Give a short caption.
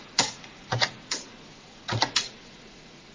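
Computer keyboard keys being pressed.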